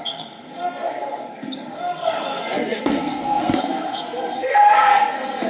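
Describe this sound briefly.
Many players calling and shouting at once in a large echoing gym during a dodgeball game.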